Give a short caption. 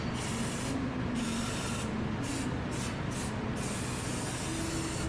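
Aerosol spray can being sprayed at a car's underbody: a quick run of short hisses.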